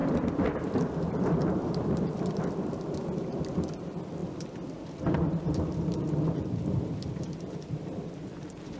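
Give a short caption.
Loud thunder from a close lightning strike.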